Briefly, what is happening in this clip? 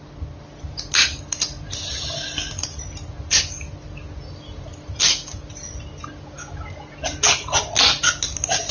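Close-miked mouth sounds of a person eating.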